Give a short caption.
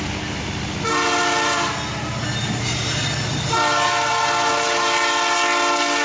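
Freight train approaching behind a GE diesel-electric locomotive, its engine running steadily.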